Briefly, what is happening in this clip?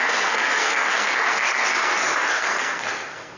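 Audience applauding.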